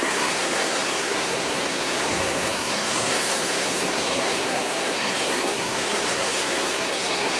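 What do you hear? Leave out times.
Freight train's tank cars rolling past close by, steel wheels on the rails making a loud, steady noise with a rhythmic clicking over the rail joints.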